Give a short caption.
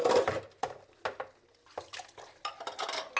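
Dishes being washed by hand at a kitchen sink.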